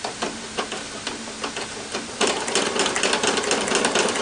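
Home sewing machine doing free-motion embroidery stitching. It starts with a few slow, separate stitch clicks, then about two and a half seconds in it speeds up into rapid, steady stitching with a motor hum.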